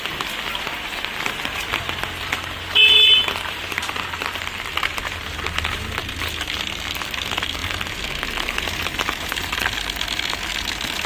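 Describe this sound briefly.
Light drizzle falling on wet pavement: a steady hiss of rain with fine drop ticks.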